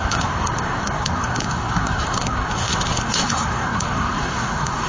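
Ferrocerium fire rod struck repeatedly to throw sparks onto birch-bark tinder: a series of short, sharp scrapes, the loudest a little under three and a half seconds in, as the bark catches.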